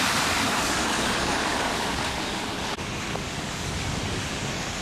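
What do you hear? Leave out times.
Heavy rain with car tyres swishing through standing floodwater on the road.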